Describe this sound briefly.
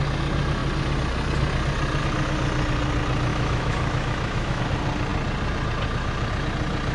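Diesel tractor engine running steadily under varying load.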